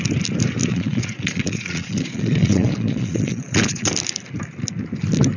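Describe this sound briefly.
Bicycle being ridden: a fluctuating low rumble with many small, sharp clicks and rattles scattered throughout.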